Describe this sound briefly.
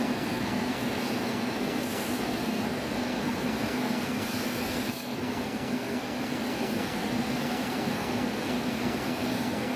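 A row of Muratec 21C automatic cone winders running: a loud, steady mechanical drone with a constant hum and faint clicks now and then.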